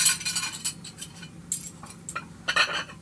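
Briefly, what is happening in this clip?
Cake being served from a clear plastic clamshell container onto plates: several short bursts of crinkling and scraping as the container and plates are handled, with light clinks of a fork.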